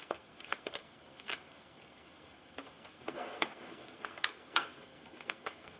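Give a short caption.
Hands scrunching a damp cotton T-shirt into a bundle and wrapping rubber bands around it: faint, irregular small snaps and clicks with soft fabric rustling.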